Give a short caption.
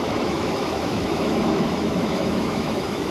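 F/A-18 jet engines running at high power on an aircraft carrier's flight deck: a continuous loud rush with steady whining tones.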